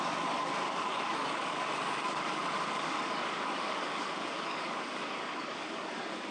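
A passing road vehicle, its engine and road noise slowly fading away.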